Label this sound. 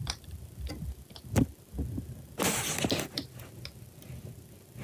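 Lego bricks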